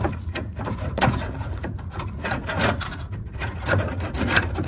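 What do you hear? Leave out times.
Scattered light clicks, taps and rubbing from hands working a wiring loom and harness through a car's underbody, over a low steady hum.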